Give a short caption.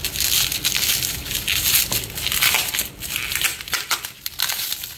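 Plastic bubble-wrap packaging crinkling and rustling in irregular bursts as it is handled and unwrapped.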